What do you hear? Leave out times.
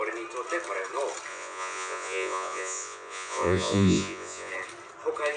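A man talking throughout, his voice thin with no bass.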